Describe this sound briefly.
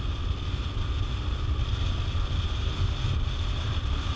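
Motorcycle riding at road speed: wind rushes over the microphone on top of a low engine and tyre rumble.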